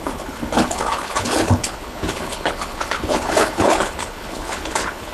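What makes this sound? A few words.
footsteps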